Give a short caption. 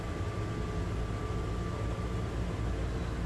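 Plane Train automated people mover car running at speed through its tunnel, heard from inside the car.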